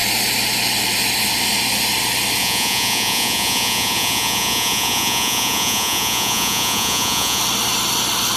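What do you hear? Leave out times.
Bezzera Strega espresso machine's boiler being drained through the open steam wand into a steel pitcher: a steady hiss of hot water and steam jetting out, with the machine's pump humming underneath.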